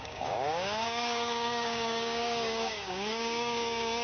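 A two-stroke chainsaw revved up and held at high revs, with a brief dip in throttle about three seconds in before it climbs back.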